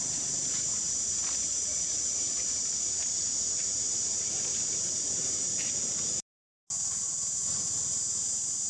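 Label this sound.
insects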